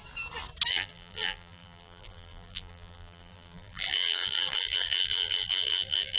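Llama calling: a few high, pulsed cries at first, a lull, then from about four seconds in a fast run of cries at about five a second.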